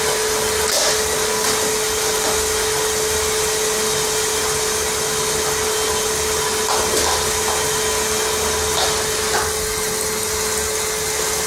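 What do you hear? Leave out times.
Small electric motor and gear train of a Meccano model crawler tractor running with a steady whine, with about a dozen sharp metal clicks scattered through it as its gear levers are worked.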